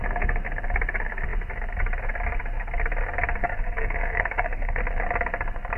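Spring-wound clockwork motor of a Kikkerland Katita wind-up walking toy running, its gear train giving a steady, fast clicking whir.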